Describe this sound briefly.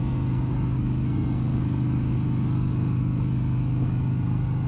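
1996 Harley-Davidson XLH883 Sportster's air-cooled 883 cc V-twin running under way at a steady cruise.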